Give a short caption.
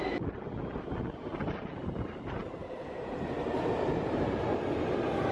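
London Underground train pulling into the platform: a loud rumble of wheels on rail with the traction motors' whine falling in pitch as it brakes.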